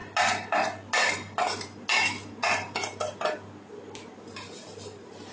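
Spices being scraped off a plastic plate into a steel mixing bowl: about ten quick scraping strokes in the first three and a half seconds, then quiet.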